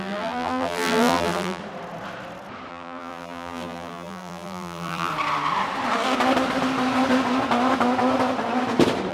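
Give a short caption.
Ford Focus RS RX rallycross car's turbocharged four-cylinder engine revving hard, its pitch rising and falling again and again, over tyre squeal as it drifts and spins its wheels in a burnout. A few sharp cracks stand out above the engine.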